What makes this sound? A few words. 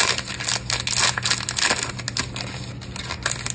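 card pack wrapper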